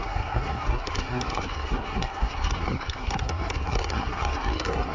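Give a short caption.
Wind buffeting the microphone of an action camera riding on a fixed-gear track bike at racing speed, a steady heavy rumble with tyre and road noise beneath it.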